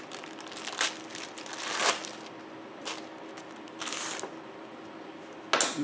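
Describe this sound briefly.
Clear plastic packaging crinkling and rustling in bursts as a DC water heater element is unwrapped and handled, with a few sharper knocks.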